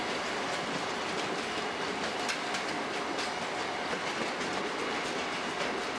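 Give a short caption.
Passenger coaches of a departing train rolling past at low speed.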